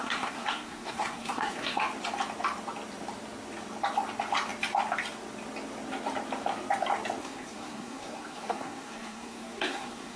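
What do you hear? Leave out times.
A dog eating moist homemade food from a stainless steel bowl.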